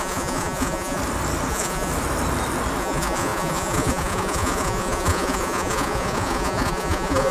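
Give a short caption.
Thousands of matchsticks burning in large open flames under a pan of potato fries.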